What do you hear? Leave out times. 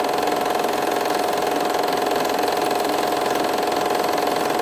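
8mm film projector running: a steady mechanical whir with a constant hum that does not change.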